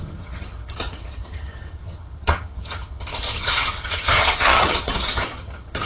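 Foil wrapper of a 2021 Topps Finest Flashbacks baseball card pack being torn open and crinkled, after a few light clicks of cards and packs being handled on the table.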